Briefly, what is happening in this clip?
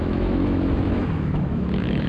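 KTM 450 dirt bike's single-cylinder four-stroke engine revving up and down again and again as the bike is ridden along a dirt trail, heard from on the bike.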